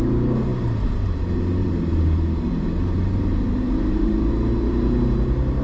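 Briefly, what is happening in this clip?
Engine and road noise heard inside a moving car's cabin, with a low engine note that changes pitch in steps as the car drives along.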